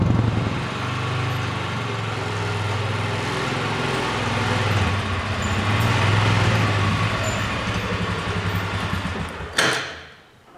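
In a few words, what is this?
UTV engine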